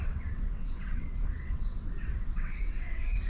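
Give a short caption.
Several songbirds chirping and singing in woodland, many short calls and trills throughout, over a steady low rumble.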